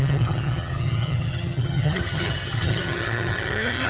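Snowmobile engine running steadily, then revving up about two seconds in and again near the end.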